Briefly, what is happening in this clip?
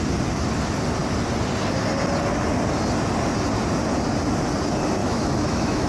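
Steady outdoor noise of wind and distant traffic.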